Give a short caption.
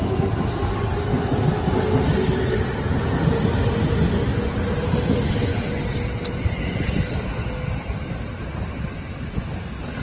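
JR 209 series electric commuter train pulling away and accelerating, its inverter-driven traction motors whining in several tones that climb steadily in pitch as it gathers speed, over a growing rumble of wheels on rail.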